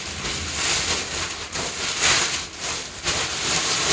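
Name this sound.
packaging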